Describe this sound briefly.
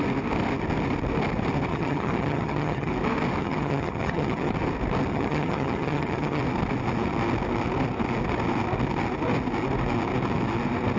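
Unlimited hydroplane's turbine engine running flat out at racing speed: a steady, loud rush of engine, wind and water heard from inside the closed cockpit.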